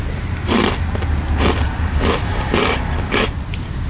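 A person chewing a light, super crispy lemon cookie: about five crunches spaced roughly half a second to a second apart.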